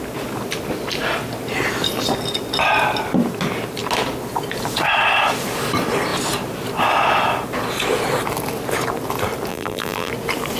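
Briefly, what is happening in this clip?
Close-miked chewing and mouth sounds of people eating, with small wet clicks throughout. About four short huffing breaths are blown out through open mouths.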